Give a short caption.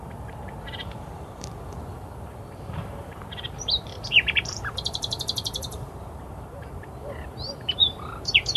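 Small songbirds singing: scattered high chirps and a short buzzy trill.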